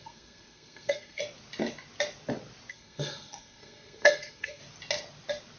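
Soft eating sounds of a toddler being spoon-fed a smoothie: a string of short smacks and clicks from mouth and spoon, about two or three a second, starting after about a second and a half of near silence.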